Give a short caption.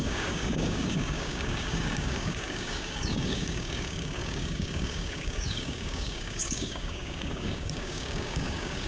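Wind rumbling on the microphone together with tyre noise from a bicycle rolling along a paved lane, a steady low rumble with small surges.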